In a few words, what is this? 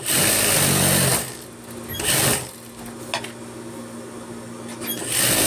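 sewing machine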